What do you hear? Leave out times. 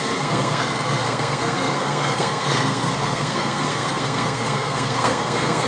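Electric dough roller running steadily with a constant hum as egg cracker dough is sheeted down to coin thinness, with a couple of faint clicks.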